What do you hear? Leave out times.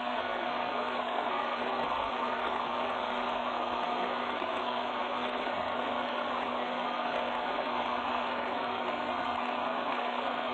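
Steady mechanical drone with a constant hum from a semi-truck fueling at a diesel pump.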